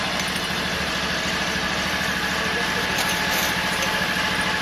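An engine running steadily with a fast, even throb and a faint steady whine above it. A light click about three seconds in.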